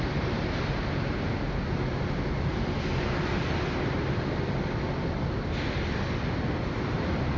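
Loud, steady noise of a large container ship's engine room with its machinery running: a wide, even rush with a low hum and a faint steady tone underneath.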